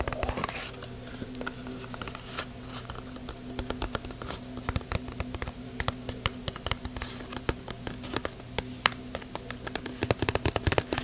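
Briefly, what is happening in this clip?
Fingers and nails tapping and scratching on a small hard box: quick, irregular clicks and scrapes, over a steady low hum.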